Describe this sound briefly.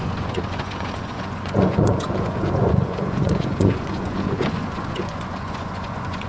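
Thunderstorm ambience: steady wind noise over a low hum.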